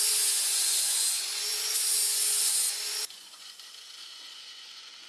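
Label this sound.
angle grinder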